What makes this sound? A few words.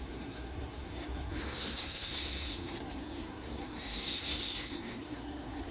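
marker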